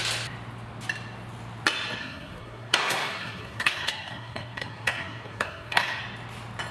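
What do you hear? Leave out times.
Hand tools and metal parts clinking and knocking as the top end of a Harley-Davidson Sportster V-twin engine is taken apart. The clinks and knocks come at irregular intervals, some with a short metallic ring, over a low steady hum.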